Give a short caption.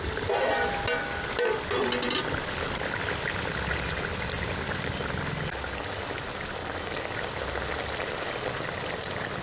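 Tilapia masala curry simmering in a pan with a steady sizzle.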